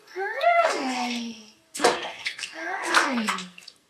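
Water splashing and sloshing in a plastic infant bathtub, with a baby cooing twice, each coo a long glide that rises and then falls in pitch.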